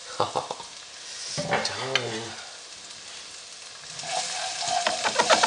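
Freshly added chopped onions sizzling in hot mustard oil in a frying pan, with a few knocks on the pan about half a second in. The sizzling and stirring grow louder and denser in the last second and a half.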